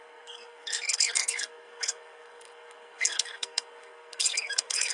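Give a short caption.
Hard-boiled eggs being peeled by hand over a plastic bowl: shells cracking and squeaking in short, irregular bursts, with a faint steady hum underneath.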